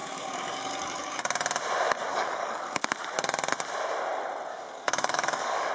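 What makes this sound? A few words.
machine gun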